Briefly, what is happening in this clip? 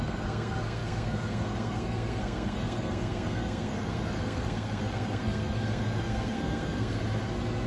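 Fire engine's engine running while driving, heard from inside the cab.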